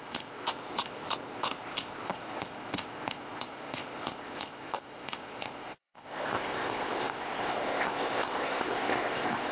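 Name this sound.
mortar and pestle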